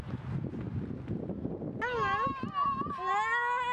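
Low rumble of wind on the microphone for about two seconds, then a young child's high-pitched voice squealing, bending up and down and ending in a long drawn-out note, as he is spun inside a playground spinner wheel.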